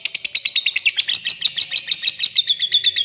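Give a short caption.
Lovebird giving a long, unbroken 'ngekek' chatter.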